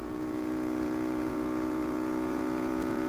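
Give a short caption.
Honda Monkey's single-cylinder engine running at highway speed, its note swelling louder and easing back a few times, with wind noise on the microphone.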